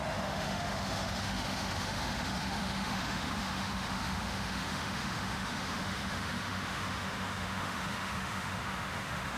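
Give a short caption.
Steady rushing of floodwater from an overflowing creek spreading across a yard.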